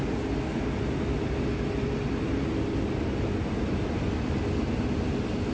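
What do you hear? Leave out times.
Ship's marine diesel main engine running steadily, a loud, continuous engine-room drone with a low hum.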